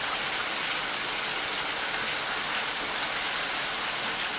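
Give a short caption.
Steady rain falling, a continuous even hiss with no let-up or thunder.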